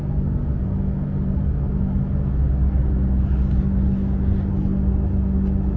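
Steady low droning hum with a few faint clicks in the second half.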